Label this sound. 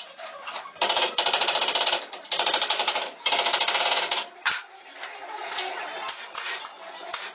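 MIG welder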